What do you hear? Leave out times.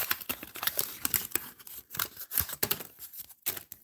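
Wax-paper wrapper of a trading card pack being torn open and crinkled, an irregular run of sharp crackles and rips.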